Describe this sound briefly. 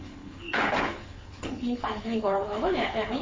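Stainless steel kitchen utensils clanking: a steel plate or lid knocking against steel pots.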